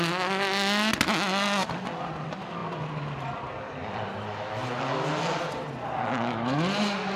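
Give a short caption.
Rally car engines revving hard and dropping away, again and again, as the cars are driven through corners and gear changes. The sound changes abruptly a few times, at the joins between shots of different cars.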